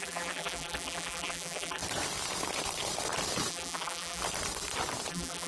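Oiled vegetables sizzling on a hot cast-iron griddle plate: a steady hiss with irregular crackles and pops.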